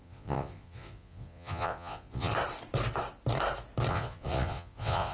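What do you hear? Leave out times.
Kitchen knife chopping carrots on a wooden cutting board.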